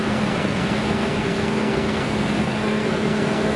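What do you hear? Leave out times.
Fairground ride machinery running: a steady rushing noise with a low droning hum and a fainter hum an octave above it, unchanging throughout.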